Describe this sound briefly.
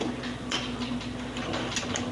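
Close-up eating sounds.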